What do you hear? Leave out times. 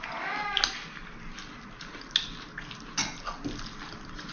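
Sounds of eating a meal at the table: scattered short clicks and clinks of plates and cutlery, with wet sounds of food being handled.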